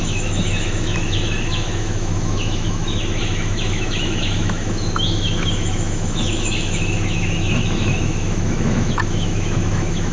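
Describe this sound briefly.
Forest ambience: repeated bursts of fast chirping calls over a steady high-pitched insect drone and a low hum.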